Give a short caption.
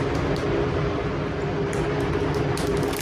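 Plastic snack packaging crinkling and rustling as it is handled.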